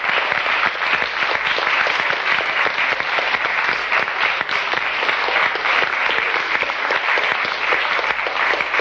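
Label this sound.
audience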